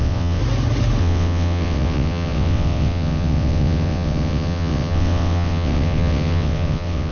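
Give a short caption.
Quad bike (ATV) engines running steadily as the bikes drive through a shallow muddy water channel, with water splashing from the wheels.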